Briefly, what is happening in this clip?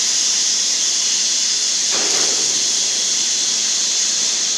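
Automatic submerged arc welding head laying a bead along a steel plate, giving off a steady, even hiss.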